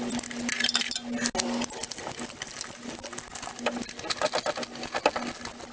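Quarter-inch drive ratchet clicking in quick, uneven runs as it turns bolts on the engine, with small metallic clinks of the tools.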